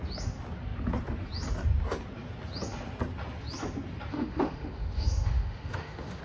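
An IKEA Godmorgon smoked-acrylic two-drawer chest being pulled out of its cardboard box: scraping, knocks and soft thumps of cardboard and plastic. Behind it, a short high rising chirp repeats about once a second.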